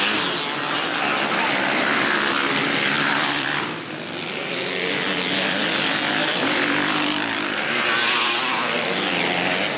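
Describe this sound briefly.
Motocross dirt bike engines revving hard, their pitch climbing and dropping again and again with throttle and gear changes, as several bikes race through a corner one after another.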